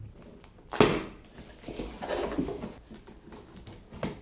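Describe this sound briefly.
A cardboard box being cut and opened with small scissors: a few sharp knocks.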